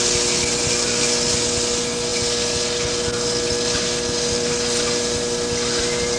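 A steady electrical hum of several fixed tones over a constant hiss, with no strokes or changes.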